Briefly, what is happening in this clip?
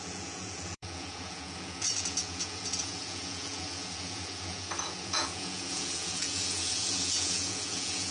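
Masala and chicken koftas sizzling in a steel kadai while a metal spatula stirs and scrapes.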